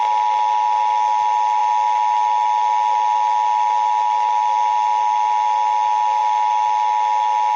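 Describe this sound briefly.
Emergency Alert System attention signal.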